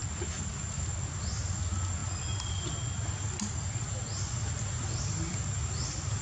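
Outdoor forest ambience: a steady high-pitched insect drone over a low rumble, with a single sharp click about three and a half seconds in.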